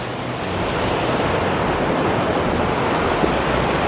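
Steady rush of a mountain waterfall falling 50–100 feet over rocks, heard from the top of the fall.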